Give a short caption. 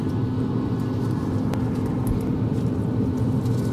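Steady low hum of a running pellet smoker.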